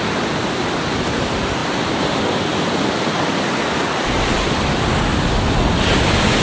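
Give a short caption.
Atlantic Ocean surf breaking and washing up a beach in slow swells.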